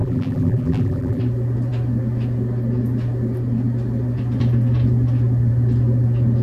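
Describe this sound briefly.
A steady low room hum throughout.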